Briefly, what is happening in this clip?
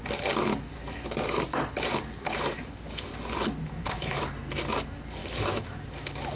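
Dry curly hair (Nadula hair extensions) being pulled apart and detangled by hand, giving irregular rustling and crinkling strokes close to the microphone.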